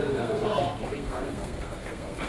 Shífēn St, New Taipei City - soundwalk